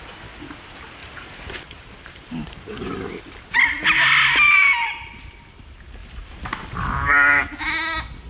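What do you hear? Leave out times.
Goats and sheep bleating, five separate calls spread over the stretch.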